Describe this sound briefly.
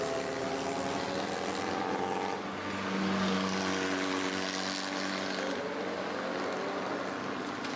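Rally and hill-climb cars passing one after another in a line, several engines overlapping, their pitch rising and falling as each car accelerates and goes by.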